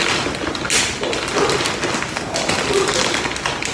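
Plastic mailer bag rustling and crinkling as it is handled and pulled open, with a sharp snap about a second in.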